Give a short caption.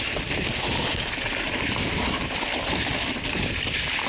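Mountain bike rolling downhill over a trail of dry fallen leaves: a continuous crunching, rustling hiss from the tyres, with many small clicks and rattles from the bike and a low rumble underneath.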